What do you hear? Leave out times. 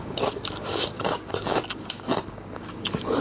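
Close-miked mouth sounds of a person biting and chewing cold braised meats and vegetables: many sharp wet clicks.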